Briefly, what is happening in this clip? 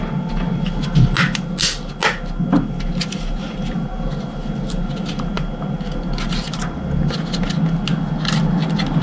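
Scattered sharp clicks and light scrapes from handling a Mercedes power-window switch and its small plastic parts.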